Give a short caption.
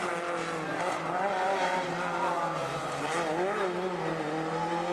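A Simca 1000 Rallye's rear-mounted four-cylinder engine is revved hard and let off again and again as the car accelerates and brakes between slalom gates.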